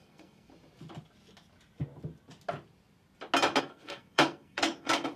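Small items being set into a steel tool chest's top compartment, clinking and knocking against the metal: a few light clicks at first, then a quick run of sharper clattering knocks in the second half.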